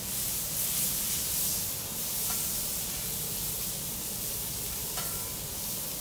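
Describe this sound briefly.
Food sizzling and frying on a hot teppanyaki iron griddle, a steady hiss with a few light clicks.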